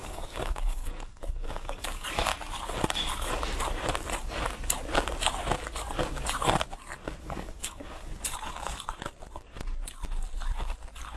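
Close-miked crunching and chewing of shaved frozen milk ice, with a dense run of irregular sharp crunches, over a steady low hum.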